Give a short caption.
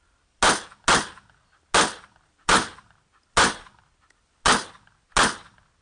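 Rifle shots fired in quick succession, close to the shooter.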